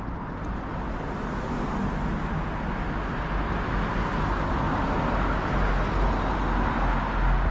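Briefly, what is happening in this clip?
Street traffic with a motor vehicle approaching.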